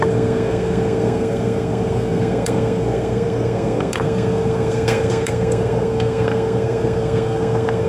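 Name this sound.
hum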